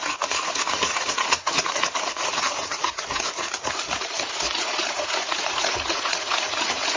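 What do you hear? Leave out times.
Wire whisk beating a liquid egg, yogurt and oil mixture by hand in a stainless steel bowl: a rapid, steady clatter of the wires against the metal with wet sloshing. The wet ingredients are being beaten until the sweetener granules dissolve.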